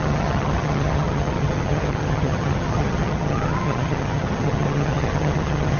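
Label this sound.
waterfall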